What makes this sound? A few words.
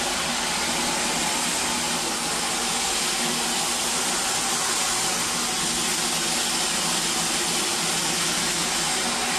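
cleaning machine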